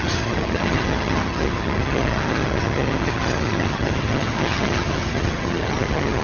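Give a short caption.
Norfolk Southern diesel freight locomotive's multi-chime air horn, a Nathan K5LA, sounding for a road crossing as the locomotives pass.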